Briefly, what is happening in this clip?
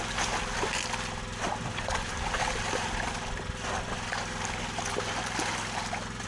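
Sea water splashing and sloshing irregularly against a boat's side as a man reaches in among squid massed and churning at the surface while a dip net is worked. A steady low hum runs underneath.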